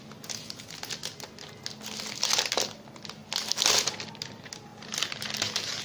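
Clear plastic protective bag crinkling and rustling as a laptop is slid out of it: a run of crackles with louder bursts about two and a half seconds in, around three and a half seconds in and again near the end.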